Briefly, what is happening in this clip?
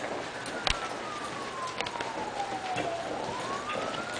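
A siren wailing.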